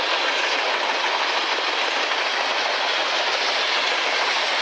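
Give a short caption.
Norfolk Southern freight train's autorack and gondola cars rolling past at speed: a steady noise of steel wheels on rail, clicking over the rail joints.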